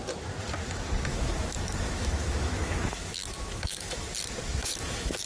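A 10 mm ratcheting wrench clicking in short bursts, about two a second, as it tightens the nut on a car battery's terminal clamp. The clicking starts about halfway in.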